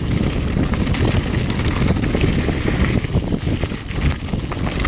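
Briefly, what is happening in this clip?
Wind buffeting the microphone of an action camera on a mountain bike descending fast, over a steady rumble of tyres on loose gravel and the bike rattling and knocking over rocks.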